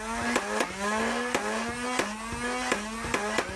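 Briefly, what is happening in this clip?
Nerf Rival Khaos MXVI-4000, a battery-powered flywheel blaster, firing foam balls in full auto.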